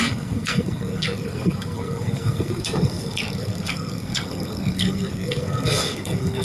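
Close-up eating sounds: wet clicks and smacks of a mouth chewing, with a hand squishing and scooping sauce-soaked rice, in irregular clicks a few times a second.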